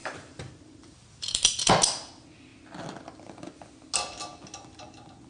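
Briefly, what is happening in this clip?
Oxy-acetylene welding torch being lit with a flint striker: a few scraping clicks.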